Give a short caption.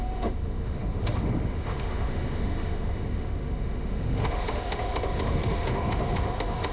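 Boat engine running under a longline hauler as line is hauled in.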